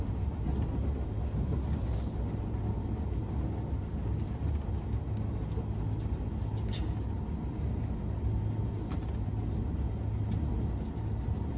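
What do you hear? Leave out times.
Interior running noise of an SMRT Kawasaki C151 metro train cruising between stations: a steady low rumble of wheels on rail under a faint steady whine. There are a few light clicks or rattles along the way.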